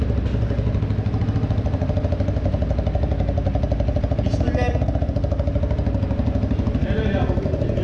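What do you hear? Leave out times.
Kuba TK03 motorcycle's single-cylinder engine, bored out from 50 cc to about 200 cc and fitted with a carburettor, running.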